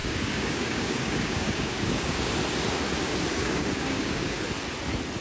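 Steady wash of sea surf on the shore mixed with wind rumbling on the microphone.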